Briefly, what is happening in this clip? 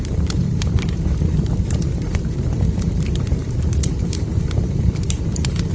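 Fire burning in a fireplace: a steady low rumble of flames with frequent, irregular sharp crackles and pops.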